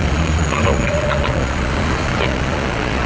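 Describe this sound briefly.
Steady road traffic noise from vehicles passing on the road, with faint voices in the background.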